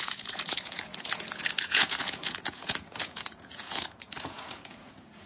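Foil wrapper of a Magic: The Gathering collector booster pack being torn open and crinkled by hand: a dense crackling, loudest about one and a half seconds in, that thins out and fades near the end.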